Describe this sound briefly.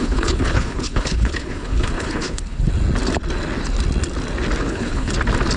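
Mountain bike descending a dirt forest singletrack at speed: tyres rolling over the dirt and the bike rattling and knocking over bumps, with wind rumbling on the camera microphone.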